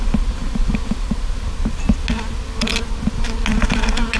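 Honeybees from a small, agitated swarm buzzing around the microphone, a steady hum with bees passing close, and scattered short clicks.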